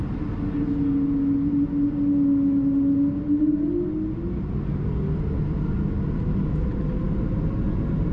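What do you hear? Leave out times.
Cabin noise inside an Airbus A220 on the ground: the steady rumble of its Pratt & Whitney PW1500G geared turbofans.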